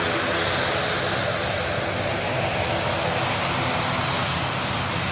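ATR twin-turboprop airliner rolling along the runway after landing, its engines and propellers running in a steady drone that eases slightly as it moves away.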